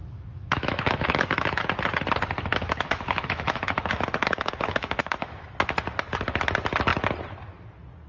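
Rapid automatic gunfire in two long bursts: one of about five seconds starting near a second in, then after a short gap a second burst of about a second and a half.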